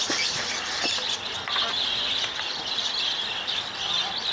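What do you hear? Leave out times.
Flock of lovebirds twittering in an aviary, a dense high chatter with a couple of sharp single chirps standing out.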